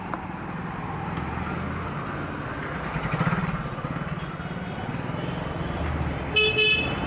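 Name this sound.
traffic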